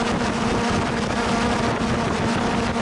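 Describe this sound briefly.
Hexacopter's electric motors and propellers humming at a steady pitch while it hovers, with wind noise on the onboard microphone.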